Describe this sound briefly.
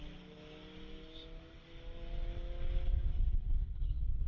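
Street-legal cars drag racing, their engines revving hard and shifting up through the gears, the pitch climbing and dropping again with each shift. There are several loud runs, and the sound breaks off and changes abruptly a few times.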